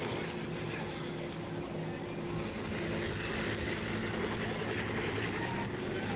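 Bell UH-1 Huey helicopter's turbine and rotor running steadily as it hovers low over the sea, with a steady hum, growing a little louder about halfway through.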